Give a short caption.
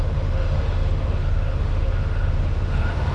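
Reversing alarm beeping in an even, steady beat over the low, steady rumble of a semi truck's diesel engine as the rig backs up.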